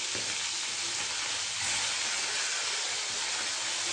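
Pomfret pieces frying in hot oil in an aluminium kadai, sizzling steadily, while a spatula turns a piece over. The sizzle swells briefly about two seconds in.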